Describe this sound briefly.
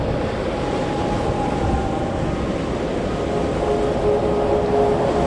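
Steady rush of wind and water as a sailing yacht moves under sail.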